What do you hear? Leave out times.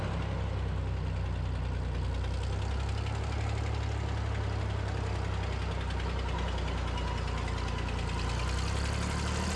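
Engine of a New Idea Uni-System squash harvester running steadily at idle, a low even hum.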